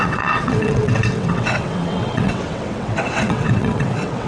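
Small boiled potatoes tipped out of a ceramic bowl onto a ceramic platter: faint, scattered soft knocks and clinks of the potatoes and the bowl's rim against the plate.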